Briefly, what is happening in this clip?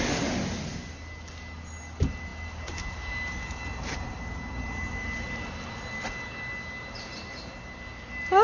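Outdoor background.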